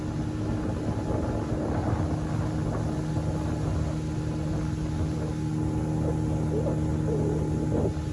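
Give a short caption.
Motorboat engine running steadily while the boat is under way.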